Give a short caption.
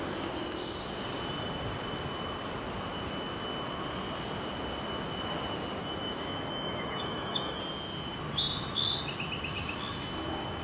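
Tropical forest ambience: insects keep up steady high-pitched drones at several pitches over a constant hiss.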